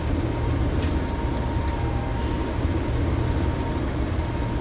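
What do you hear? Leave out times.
English Electric Class 37 diesel locomotive, its V12 diesel engine running steadily as the locomotive moves slowly forward at low power. A thin, steady whistle runs over the deep engine note.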